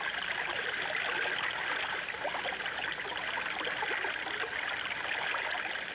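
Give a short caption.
River water running and trickling in a shallow stream.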